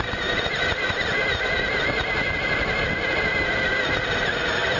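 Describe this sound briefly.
Traxxas Summit RC truck's electric motor and gears whining.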